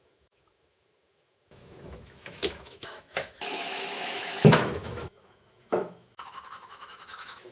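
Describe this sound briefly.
A string of household noises.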